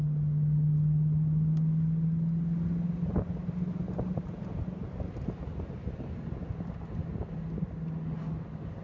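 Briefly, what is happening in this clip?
A car engine running, heard from inside the cabin, its low note creeping up as the car gains speed and dropping back a few times, with road and wind noise.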